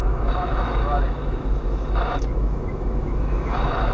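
Steady low rumble of a car driving on the road, heard from inside the cabin: tyre and engine noise.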